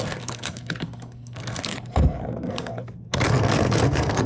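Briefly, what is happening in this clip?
Plastic snack bags crinkling and rustling as they are handled on a desk.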